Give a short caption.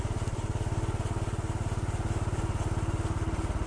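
Royal Enfield Bullet 500 EFI's single-cylinder engine running with its fast, steady thump.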